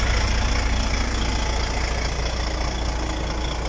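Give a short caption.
DAF XF 105.410 truck's PACCAR MX 12.9-litre six-cylinder diesel idling steadily.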